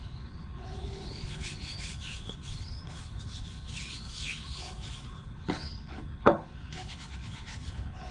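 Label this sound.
hand rubbing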